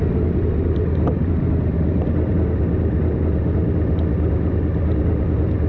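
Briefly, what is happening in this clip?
Ducati Monster S2R's air-cooled L-twin idling steadily at a standstill, low-pitched and even.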